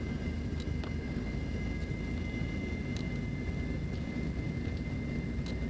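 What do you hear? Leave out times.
Embraer ERJ-145's rear-mounted Rolls-Royce AE 3007 turbofans heard from inside the cabin on the takeoff run. The sound cuts in abruptly: a loud, steady rumble under a high, steady whine.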